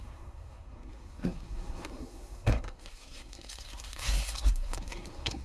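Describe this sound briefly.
Thumps of a Ford minivan's driver door and seat as someone climbs in.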